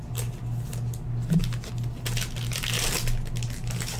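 Trading-card packaging crinkling and rustling as cards are handled and unwrapped by hand, busiest a little past halfway, with a soft thump about one and a half seconds in.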